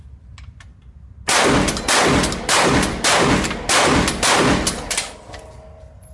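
ATI TAC PX2 pump-action shotgun fired in quick succession, about seven shots roughly six-tenths of a second apart, pumped between each shot. Each blast echoes off the walls of an indoor range.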